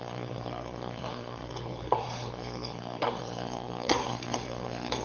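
Metal spoon stirring thick maida batter in a metal bowl, with three sharp clinks of the spoon against the bowl, the loudest about three and a half seconds in. A steady low hum runs underneath.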